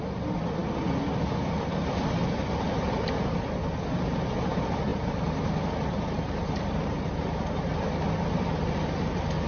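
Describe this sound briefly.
Heavy rain drumming steadily on a car's roof and windshield, heard from inside the cabin over a low, even hum.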